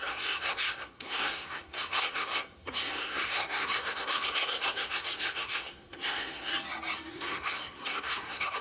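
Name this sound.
whisk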